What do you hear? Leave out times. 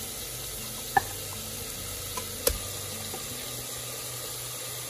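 Onions, tomatoes and green chillies sizzling steadily in the stainless steel inner pot of an Instant Pot on sauté.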